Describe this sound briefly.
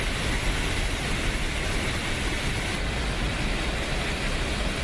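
Floodwater from the opened floodgates of the Shimen Dam pouring down the spillway: a loud, steady rush of water with a deep rumble.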